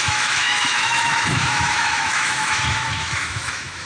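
Audience applause, fading out near the end, with a faint steady high tone underneath.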